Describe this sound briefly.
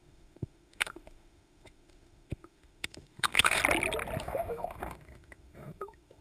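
Water gurgling and sloshing, picked up by a camera underwater.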